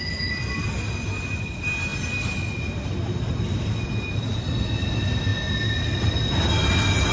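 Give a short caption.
Double-stack intermodal freight train rolling past with a steady low rumble of wheels on rail.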